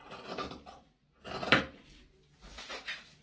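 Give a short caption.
Fabric being handled and cut with tailor's shears on a cutting table.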